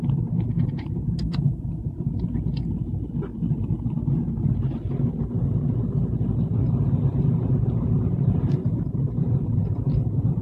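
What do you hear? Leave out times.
Steady low rumble of a road vehicle's engine and tyres heard from inside the cab while driving slowly in traffic.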